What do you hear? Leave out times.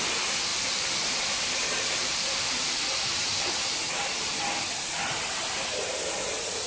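Screw-packing line of a vertical form-fill-seal bagger and multihead weigher running, heard as a loud, steady hiss with faint clicking underneath.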